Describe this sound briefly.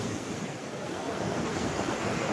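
Sea waves washing and breaking over a flat rock ledge.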